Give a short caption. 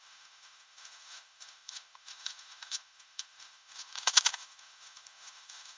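Sheets of graph paper being ripped out of a spiral notebook and their edges torn off by hand.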